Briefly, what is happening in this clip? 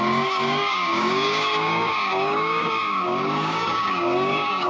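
Corvette V8 doing a burnout.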